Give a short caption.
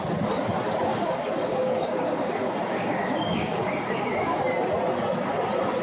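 Outdoor ambience: small songbirds chirping now and then over a steady high chirring of insects.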